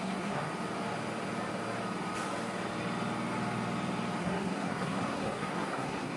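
Cummins 5.9 inline-six turbodiesel of a Blue Bird school bus running steadily while the bus drives, heard from the driver's seat inside the cabin, with road noise. A single short click comes about two seconds in.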